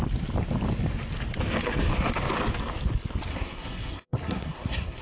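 Mountain bike descending a dirt forest trail at speed: wind buffeting the camera's microphone over the rumble of tyres on dirt and roots, with scattered rattles and clicks from the bike. The sound cuts out for a split second about four seconds in.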